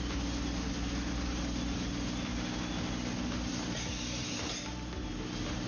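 Spray-foam gun hissing as closed-cell foam is sprayed onto wall sheathing, over a steady low mechanical hum. Two short clicks come about three and a half and four and a half seconds in.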